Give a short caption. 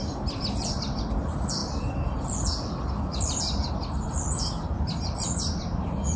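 Many small birds chirping and twittering continuously over a steady low background rumble, with a few brief rising whistled notes now and then.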